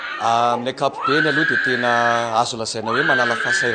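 A man's voice speaking, with long drawn-out vowels held for about a second at a time between shorter syllables.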